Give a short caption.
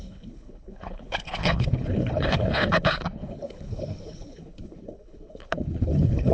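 Scuba diver breathing through a regulator underwater.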